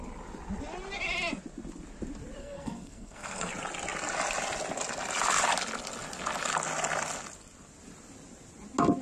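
A goat bleats once, a short wavering call about half a second in. Then a steady rushing noise runs for about four seconds, and near the end comes a sharp knock followed by a few lighter clicks.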